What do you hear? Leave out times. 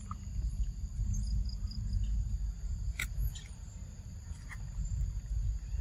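Insects chirring steadily in a high, even drone over a continuous low rumble.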